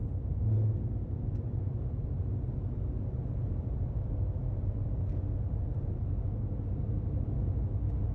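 Van driving at cruising speed on an open road, heard from inside the cabin: a steady low rumble of engine and tyre noise that swells briefly about half a second in.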